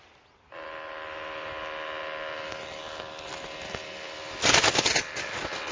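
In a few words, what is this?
small motor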